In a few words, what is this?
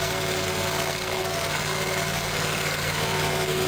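lawn mower engine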